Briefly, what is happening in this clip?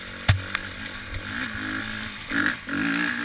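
Dirt bike engine revving up and down with the throttle as it is ridden over rocky singletrack, heard from a helmet-mounted camera.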